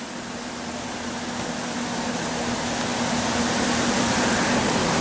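Steady rushing noise with an even low hum underneath, growing gradually louder.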